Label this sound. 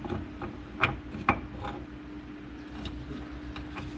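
differential parts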